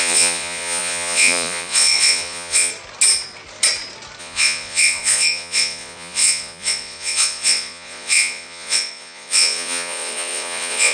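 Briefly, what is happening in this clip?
Two metal-rimmed toy battle tops spinning in a plastic stadium and repeatedly colliding.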